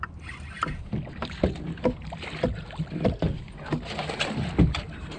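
Irregular knocks and water sloshing against a small fishing boat while a hooked largemouth bass is fought up to the side, over a steady low rumble.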